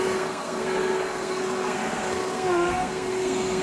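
Kids' battery-powered backpack leaf blower running, its small electric fan motor giving a steady whine that dips briefly in pitch a little under three seconds in.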